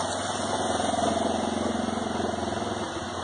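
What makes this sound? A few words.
vehicle engine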